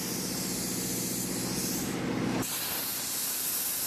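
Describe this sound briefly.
CNC plasma torch cutting steel plate with a steady, loud hiss.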